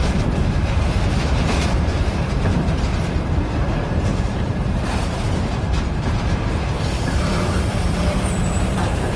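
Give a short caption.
Freight train of open gondola wagons rolling past: a steady rumble of wheels on the rails, broken by short knocks as the wheels cross rail joints.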